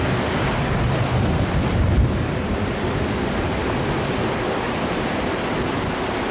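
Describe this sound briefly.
Heavy rain pouring down in a steady loud hiss, with wind on the microphone.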